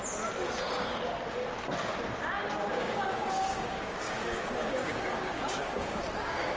Rue Roger Salengro, Lyon, France - Marché de ma fenêtre
Projet : Sounds at your window - Corvis19